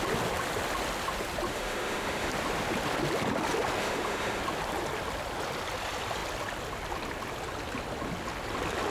Shimen Dist., New Taipei City - The sound of the waves